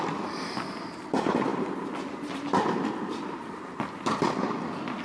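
Tennis balls being hit with rackets and bouncing on the court: a string of sharp pops roughly a second apart.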